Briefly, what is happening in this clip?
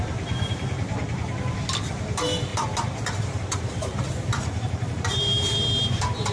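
Steel spatula and spoon scraping and clinking against a large flat steel plate as samosa chaat is mashed and mixed, in irregular sharp clicks and scrapes. A steady low rumble of engines and street traffic runs underneath.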